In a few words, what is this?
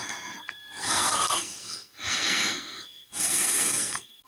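breathing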